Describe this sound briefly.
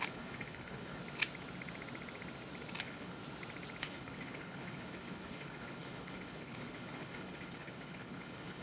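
Hair-cutting scissors snipping wig bangs.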